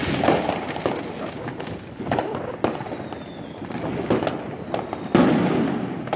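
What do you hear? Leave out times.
New Year's Eve fireworks: a continuous, irregular barrage of firecracker bangs and rocket bursts.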